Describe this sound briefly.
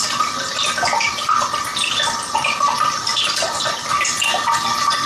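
Tabletop ceramic cascading fountain, faint: water trickling from one glazed pot down into the next, with a steady patter of small drips and splashes.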